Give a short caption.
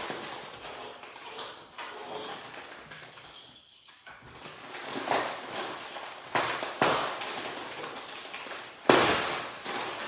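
Foil snack-chip bags crinkling and rustling as they are handled and lifted out of a cardboard box, with a few louder sharp crackles and knocks.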